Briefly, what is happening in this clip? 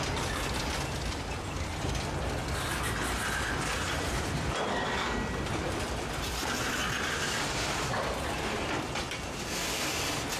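Railroad train rolling past on the rails, a steady noise of wheels and cars going by, with several brief louder surges.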